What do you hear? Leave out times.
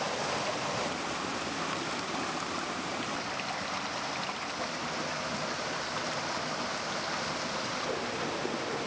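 Mountain stream with a small waterfall rushing steadily over rocks into a pool.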